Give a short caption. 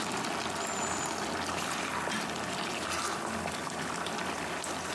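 Beef stew broth simmering in a wok-style pan with a steady hiss, and a few sharp clacks of a wooden spatula and spoon against the pan as it is stirred.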